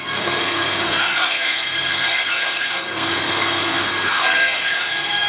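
Table saw ripping the corners off beech leg blanks to make them eight-sided, the blade running steadily and the cutting noise changing as successive passes are pushed through.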